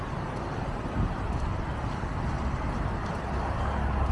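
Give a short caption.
Steady city traffic noise: a continuous wash of road noise with a low rumble, without distinct events.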